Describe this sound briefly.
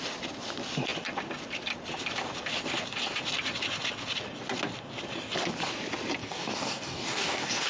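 Irregular metallic clicks, knocks and scrapes of hand work on a car's front strut top mount and its nut.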